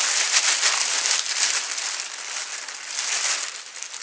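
Plastic bag rustling and crinkling as groceries are handled, most intense in the first couple of seconds and dying down near the end.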